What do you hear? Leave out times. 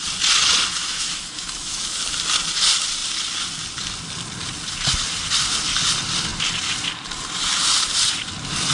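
Skis scraping and hissing over hard-packed, icy snow during a descent.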